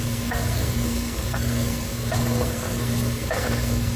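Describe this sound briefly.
Chopped onion being pushed off a wooden cutting board into a stainless steel pot of cooked ground beef.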